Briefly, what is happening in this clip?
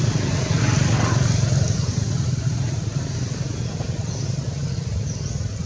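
A motor engine running steadily in the background as a low hum, slowly fading away.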